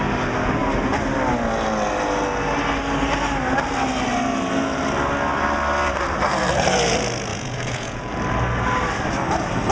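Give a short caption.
Several race car engines running at once, their pitches rising and falling as the cars rev through the corner.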